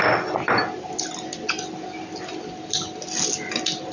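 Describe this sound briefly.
Eating by hand: fingers mixing and mashing rice with fish curry on a plate, and chewing, heard as a few short wet smacks and clicks.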